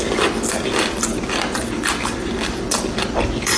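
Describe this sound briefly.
Close-up chewing of a mouthful of rice bowl and Doritos tortilla chips: crunching with many small crisp clicks.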